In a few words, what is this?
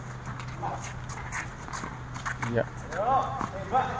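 tennis ball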